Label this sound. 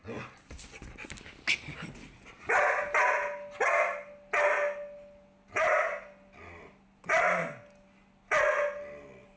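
dog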